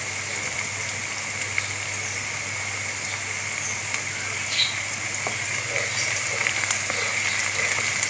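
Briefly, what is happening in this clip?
Sliced onions sizzling steadily in hot oil in a pan, with scattered pops and crackles, as they fry to a light brown. Now and then they are stirred with a spatula.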